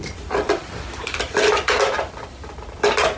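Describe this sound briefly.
Plastic toy kitchenware and toys clattering and knocking as a child rummages through them, in several short bursts of clatter.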